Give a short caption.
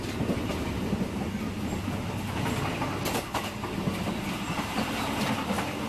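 Passenger train running, heard from inside the coaches: a steady rumble of wheels on rail with scattered sharp clacks.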